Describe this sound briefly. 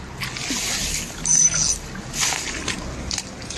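Water sloshing and splashing as a hooked carp thrashes at the surface close to the bank, with a few scattered short clicks.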